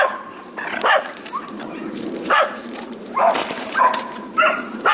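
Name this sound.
dog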